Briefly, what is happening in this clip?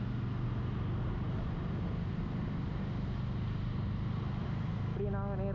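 Motorcycle engine running steadily as the bike cruises along a road, a constant low engine note that holds throughout.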